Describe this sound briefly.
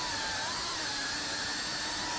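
3.5-inch cinewhoop FPV drone's motors and propellers whining, heard from on board.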